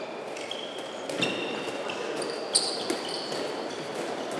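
Handballs bouncing on a wooden court floor and slapping into hands during a passing drill, mixed with short high squeaks of sneakers on the floor.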